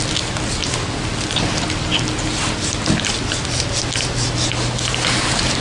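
Knife slicing through the fat and meat of a raw beef brisket: a faint, irregular run of small wet clicks and ticks as the blade works along the fat.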